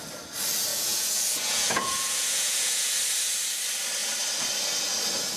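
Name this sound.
steam locomotive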